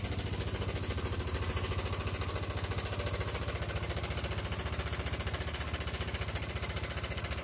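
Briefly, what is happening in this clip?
Yamaha NMAX scooter's single-cylinder engine idling steadily with a rough, rattling klotok-klotok clatter. The mechanic puts the noise down to a failed cam chain tensioner whose inner spring no longer pushes the chain tight.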